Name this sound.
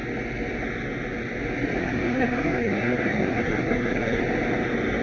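background ambience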